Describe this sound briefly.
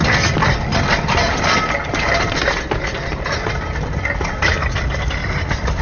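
An engine running with a low, steady rumble.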